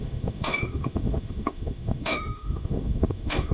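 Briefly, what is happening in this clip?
Three sharp metal-on-metal clinks, each with a short ring, as a steel wheel stud knocks against a truck's wheel hub while it is being fitted, with a few fainter ticks between.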